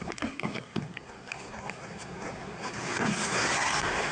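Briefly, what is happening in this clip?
Handling noise from a camera being picked up and moved.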